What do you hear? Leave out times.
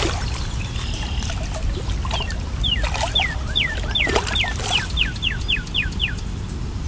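Water splashing and sloshing as a large catfish is handled in shallow water.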